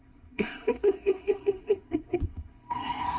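A man laughing: a quick run of about ten 'ha' pulses, falling slightly in pitch, starting about half a second in. Near the end a steady high hum comes in.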